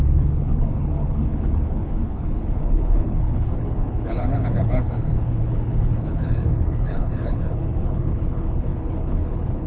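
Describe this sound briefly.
Steady low drone of a semi truck's engine and tyres on the highway, heard from inside the cab.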